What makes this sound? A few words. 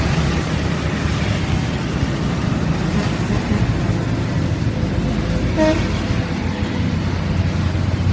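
engine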